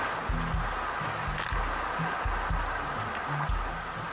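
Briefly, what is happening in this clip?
Sea kayak under way through chop.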